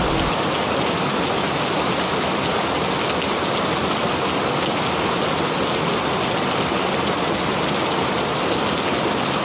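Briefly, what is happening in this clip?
Steady, even hiss like falling rain, with no rhythm or breaks.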